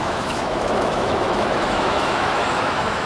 Soundscapes > Urban
High Street Evening Traffic
High street traffic, recorded on a sunny Saturday evening in spring. Cars, bustle, even some shouting.